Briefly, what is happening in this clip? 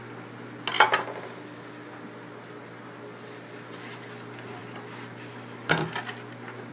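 A chef's knife knocking and scraping on a wooden cutting board as chopped garlic is scooped onto the blade and the knife is set down: a few short knocks.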